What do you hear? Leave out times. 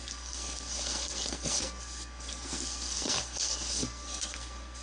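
Cardboard advent calendar boxes being handled and shifted on a table.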